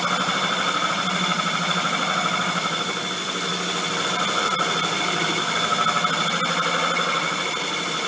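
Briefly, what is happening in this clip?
Power drill with a diamond-tipped bit grinding a hole through 10 mm aquarium glass.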